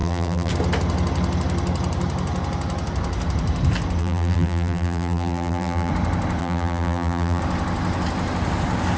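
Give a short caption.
2002 Volvo A25D articulated dump truck's diesel engine idling steadily.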